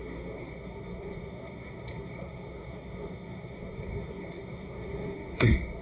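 A plastic fork strikes a plate once, sharply, near the end, with a brief ring. Before it there are only a few faint clicks over a steady hum.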